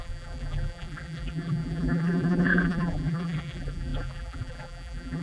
Ventspils, Latvia, hydrophone near promenade
Underwater listening in some kind of basin near promenade